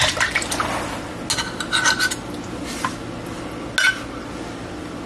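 A metal spoon clinking and scraping against the rim of a crock pot's crock in quick clusters of taps, with one sharp, ringing tap about four seconds in.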